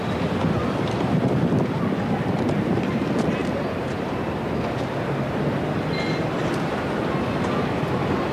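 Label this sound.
crowd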